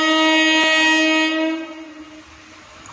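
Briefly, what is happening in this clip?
MEMU electric train's horn sounding two long, loud blasts as it approaches.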